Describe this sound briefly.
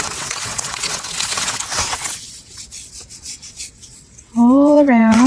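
Sand sprinkled from a plastic zip-lock bag onto a glue-covered paper sea star, a crackly, crinkling rustle in two stretches.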